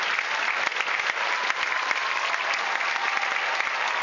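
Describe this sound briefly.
A large concert-hall audience applauding steadily.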